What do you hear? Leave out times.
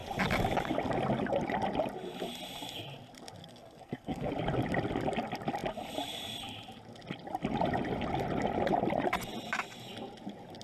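Scuba diver breathing through a regulator underwater.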